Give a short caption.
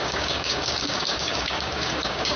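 Steady rain falling, with many sharp drops ticking on hard surfaces, as rainwater is poured from a watering can over a person's hair.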